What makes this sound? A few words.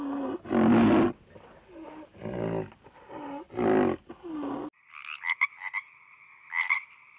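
rhinoceros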